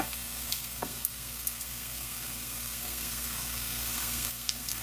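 Batter-coated eggplant slices sizzling in oil in a frying pan, a steady hiss with scattered small pops and crackles. The slices are frying on their first side until golden before being turned.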